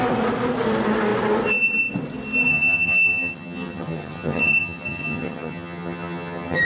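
Passenger coaches rolling past on the rails, with a few sharp clacks of wheels over the track. A high-pitched wheel squeal sets in about two seconds in and holds for over a second, comes back briefly twice around the five-second mark, and a lower squeal sounds near the end.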